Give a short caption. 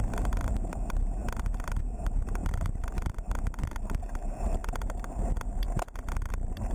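Loud wind rumble buffeting a GoPro action camera's microphone on a mountain bike ridden at speed, with the bike rattling and clattering over rough ground.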